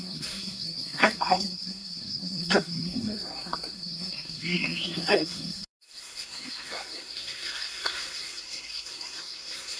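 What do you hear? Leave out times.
Steady high-pitched drone of jungle insects, with an Asian elephant feeding close by: twigs and leafy branches crackling and snapping over a low rustling rumble.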